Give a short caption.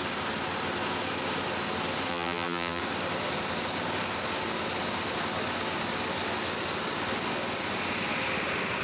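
Steady hiss of a compressed-air paint spray gun, with the motor of the air compressor feeding it running underneath.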